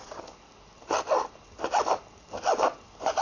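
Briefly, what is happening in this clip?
Kitchen knife chopping cooked ham on a plastic cutting board: a few light taps and a short scrape.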